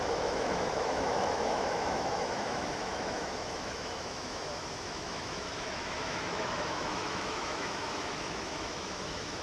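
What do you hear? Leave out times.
Boeing 777-200ER twin jet engines running at taxi thrust as the airliner taxis, a steady rushing jet noise that slowly fades.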